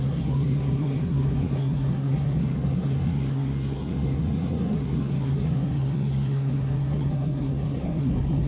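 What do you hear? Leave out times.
Helicopter in flight heard from inside the cabin: a loud, steady low drone from the engine and rotor.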